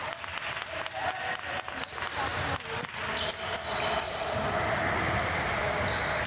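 Basketball bouncing on a gym floor, a quick string of sharp knocks. A steadier wash of crowd noise fills the second half.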